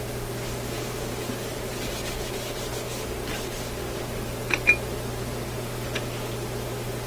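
Paper towel rubbing over a BSR record changer's mechanism as it is cleaned, with two sharp metallic clicks close together about four and a half seconds in and a lighter click a little later as a small metal wheel is taken off the mechanism.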